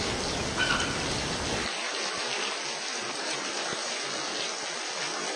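Steady hiss of running water from a bush waterfall, with one short bird chirp about half a second in.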